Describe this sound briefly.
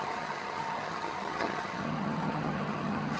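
Chicken pieces sizzling in a hot wok on a gas burner, stirred with a spatula that clicks against the metal a couple of times.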